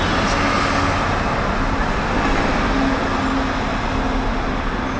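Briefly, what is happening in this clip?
Busy street ambience: steady traffic noise with a murmur of voices.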